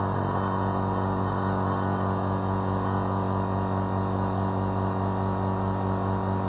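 Electric vacuum pump running with a steady hum, pumping the air out of a glass bell jar.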